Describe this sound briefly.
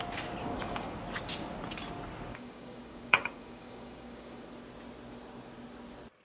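Light kitchen handling sounds: scattered small clicks and knocks over a faint steady hum.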